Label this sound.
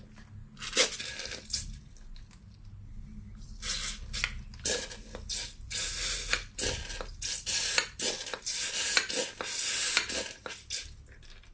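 shock absorber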